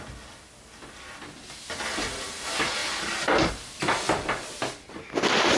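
Changing-table shelf panels being handled and fitted into the frame: scraping and knocking, the loudest knock about three and a half seconds in, with more scraping near the end.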